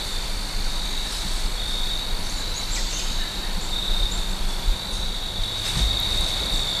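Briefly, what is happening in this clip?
A chorus of insects trilling steadily at one high pitch, over a low steady rumble.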